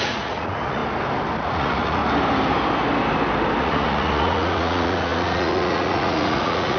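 Coach bus driving off: a steady low engine rumble with road noise, and a brief hiss just after the start.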